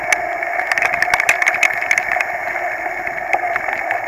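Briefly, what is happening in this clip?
Heavy rain and rushing wind on a mountain bike's handlebar-mounted camera riding through a downpour: a steady, loud hiss broken by many scattered sharp taps.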